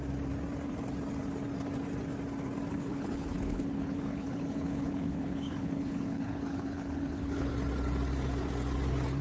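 Asphalt paver running: a steady engine hum with a constant droning tone over a low rumble, the rumble growing stronger in the last couple of seconds.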